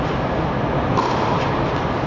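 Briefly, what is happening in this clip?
Tennis ball struck back and forth with rackets in a baseline warm-up rally.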